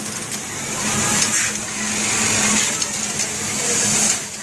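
Garment-workshop machinery running: a steady hum under a constant hiss, with a few light clicks and short surges of hiss about halfway through and near the end.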